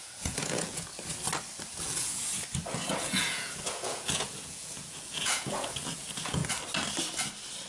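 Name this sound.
PVC panel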